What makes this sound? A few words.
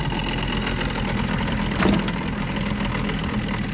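boat engine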